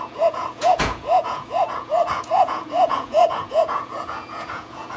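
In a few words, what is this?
dog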